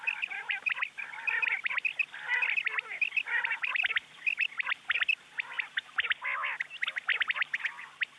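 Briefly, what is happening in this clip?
Rain quail calling from a lure recording.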